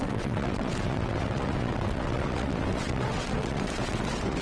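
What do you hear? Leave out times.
Heavy wind rushing over the microphone together with the drone of the Royal Enfield Interceptor 650's parallel-twin engine held at high speed, steady throughout.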